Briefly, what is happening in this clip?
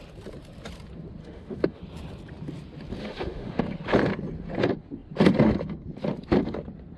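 Knocks and metallic rattles of a wire loop fish stringer and fish being handled on a plastic kayak's deck, over wind and water noise.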